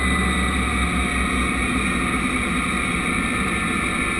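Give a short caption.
Cessna 208B Caravan's Pratt & Whitney PT6A turboprop running at low taxi power, heard from inside the cockpit.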